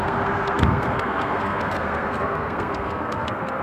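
Steady street traffic noise beside a busy road, with faint regular ticks about two or three a second from walking.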